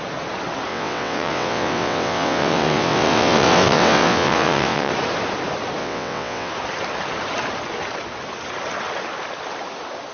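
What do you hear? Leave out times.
Ocean surf.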